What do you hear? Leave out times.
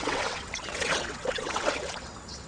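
Feet wading through shallow mud and water, with irregular splashing and sloshing at each stride.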